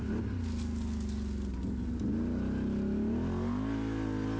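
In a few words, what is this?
ATV engine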